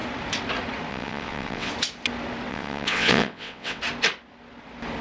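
Steady background hum, then, about two and a half seconds in, a quick cluster of knocks and clicks from a drill/driver and clamp being worked against an oak-plywood dresser carcass.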